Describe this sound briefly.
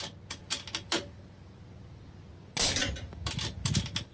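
Air rifle shots at a steel biathlon target in a pellet trap.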